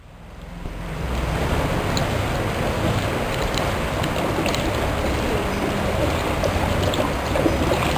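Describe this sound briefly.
Shallow floodwater sloshing and splashing as people wade through it, over a steady outdoor rush.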